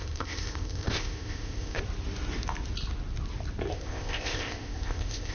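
Close-miked wet mouth sounds: licking and sucking on a chocolate lollipop coated in whipped cream, with scattered wet smacks and clicks and one sharper click about half a second in.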